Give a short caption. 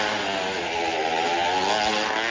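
Motorcycles running hard as they circle the wooden wall of a well-of-death drum.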